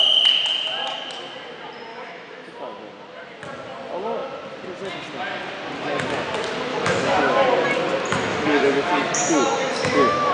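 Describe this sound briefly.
A basketball bouncing on a hardwood gym floor during play, with players' voices echoing in the large hall.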